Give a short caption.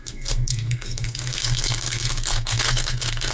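Foil trading-card pack being torn open, its wrapper crinkling and crackling. One long spell of crinkling.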